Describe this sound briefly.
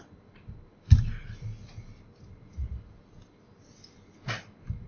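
Computer mouse and keyboard clicks.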